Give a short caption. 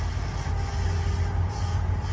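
Running noise of a moving sleeper-train carriage: a steady rumble of wheels on the rails with a faint whine and light clicks.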